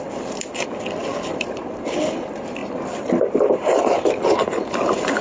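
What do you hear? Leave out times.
A marinated shrimp being peeled by hand in thin plastic gloves.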